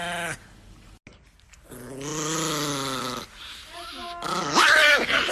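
Small dogs growling: a held growl at the start, a second, longer growl after a short gap, and a loud, rough outburst near the end.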